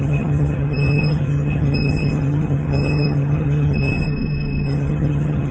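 Workout interval timer counting down: three short high beeps a second apart, then one long beep marking the start of a 30-second work interval. A low thump follows near the end as the toes-to-bar begin.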